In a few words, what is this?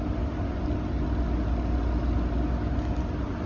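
high heels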